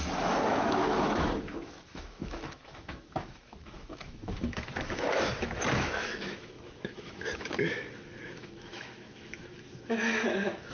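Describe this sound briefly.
Scattered knocks, bumps and rustling from a handheld phone camera being moved and brushed against things.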